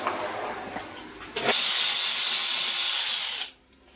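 Cordless impact driver running for about two seconds, spinning out a bolt of a GY6 scooter engine's belt cover, then cutting off. Before it, some light clatter of tools being handled and a click.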